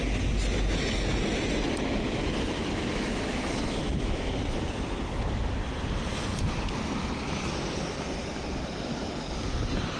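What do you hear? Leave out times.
Wind buffeting the microphone.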